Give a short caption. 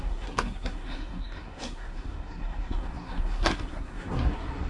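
Wind rushing over the microphone and tyres rolling on a gravel path, recorded from a moving e-bike.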